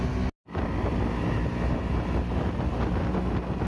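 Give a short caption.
Fishing boat's engine running steadily under way, with water rushing along the hull and wind on the microphone.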